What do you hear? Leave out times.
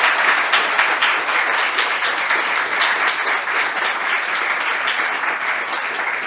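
Audience applauding.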